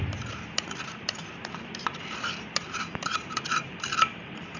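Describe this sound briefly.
Spoon scraping and clinking against a mixing bowl as powdered sugar is spooned into melted butter.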